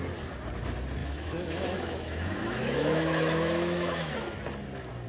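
MG F sports car's engine revving hard under load on a steep loose climb, its pitch rising to a peak about two and a half seconds in and then dropping as it passes, with tyres spinning and scrabbling on mud and stones.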